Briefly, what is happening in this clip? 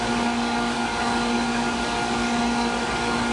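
Industrial air compressor running loaded at about 123 psi.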